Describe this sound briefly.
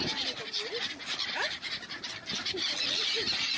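A large flock of gulls calling over the water, many shrill calls overlapping without a break.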